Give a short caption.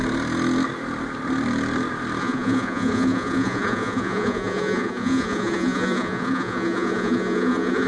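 A 250 ATV's engine running as the quad drives through shallow water, its note rising and falling with the throttle.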